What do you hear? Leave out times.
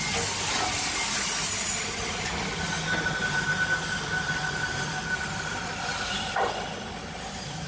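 MIG welding arc on aluminium.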